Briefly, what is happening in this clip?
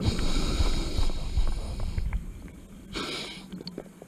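Scuba diver breathing through a regulator underwater.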